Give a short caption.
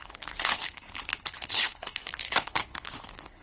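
Foil wrapper of a Pokémon trading card booster pack crinkling and rustling in the hands as the pack is opened and the cards are pulled out.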